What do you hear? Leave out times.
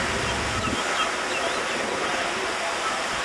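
Silence.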